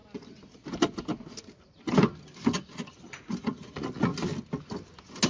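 Irregular clicks, knocks and rattles of hands pressing and shifting a car's windscreen wiper motor and its linkage under the cowl panel.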